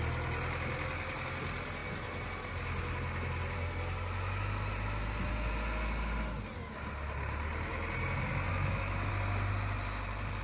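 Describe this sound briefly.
Diesel engine of a JCB backhoe loader running under varying load, its revs stepping up and down as it works.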